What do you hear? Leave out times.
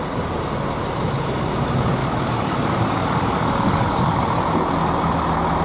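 Class 158 diesel multiple unit coming into the station.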